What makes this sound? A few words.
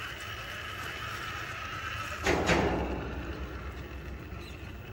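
RC crawler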